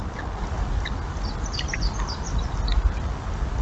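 A small bird chirping in a quick run of short high notes about midway through, over a steady low rumble.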